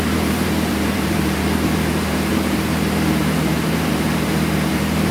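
Steady low hum with a faint hiss: background noise from something running in the room.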